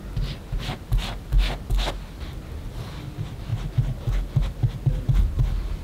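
Silicone pastry brush stroking and dabbing cocoa syrup onto a chocolate sponge sheet, a quick run of soft brushing swishes. These are followed, about three and a half seconds in, by a few soft low knocks.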